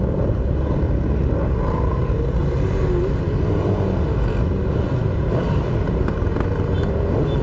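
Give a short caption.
Motorcycle engines running on the move, their pitch rising and falling, over a heavy steady rumble of wind and road noise.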